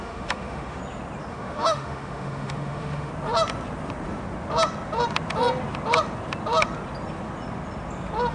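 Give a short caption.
Canada geese honking.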